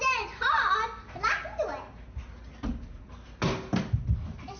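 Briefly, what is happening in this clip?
A plastic bottle tossed and landing on a hardwood floor, giving a dozen or so sharp knocks and clatters spread through, with a young child's voice between them.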